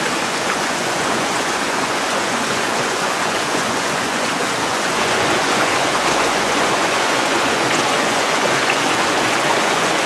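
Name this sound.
river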